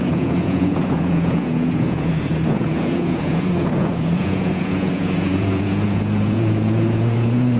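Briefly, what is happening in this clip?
Engine of a stripped-out banger racing car heard from inside the cabin, working hard.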